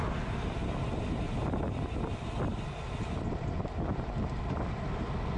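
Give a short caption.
Steady wind rumble buffeting the microphone of a camera on a moving bicycle, mixed with tyre noise on a wet road.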